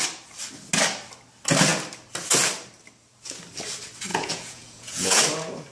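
Shovel and hoe scraping and turning damp sand-and-cement deck mud in a metal wheelbarrow: about five gritty scrapes, with a quieter spell in the middle. The mud is being mixed to a stiff, barely wet consistency for a shower pan pre-slope.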